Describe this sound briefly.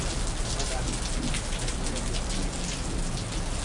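Steady rain falling.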